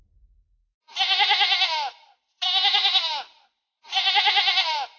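The same bleating animal call repeated three times, about a second and a half apart: each call wavers quickly in pitch and drops at its end. A low rumble fades out before the first call.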